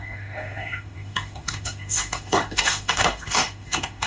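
An irregular run of sharp clicks and snaps, the loudest about three and a half seconds in: the retaining clips of an Acer Swift 3 laptop's bottom cover popping loose as the cover is pried off.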